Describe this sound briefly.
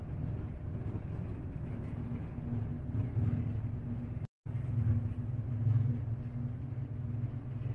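A passenger boat's engine running with a steady low drone, over the rush and splash of water churned up in its wake.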